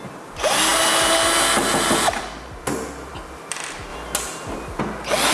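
Cordless drill-driver backing out the screws of an inverter's metal cover. It runs in two bursts of about a second and a half each, a steady whine, with a few short clicks between them.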